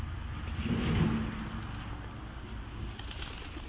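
Outdoor rumble of wind on the microphone around a flock of feral pigeons, with a low steady tone swelling about a second in and fading away.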